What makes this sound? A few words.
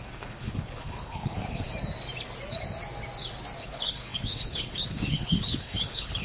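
bird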